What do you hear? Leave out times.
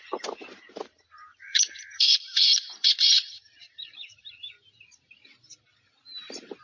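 Black francolin (black partridge) calling.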